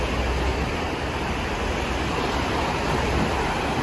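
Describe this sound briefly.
Small waves breaking and washing up over a dark sand and rock beach: a steady rush of surf.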